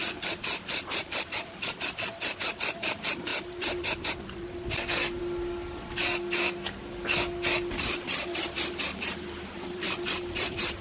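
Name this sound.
spray can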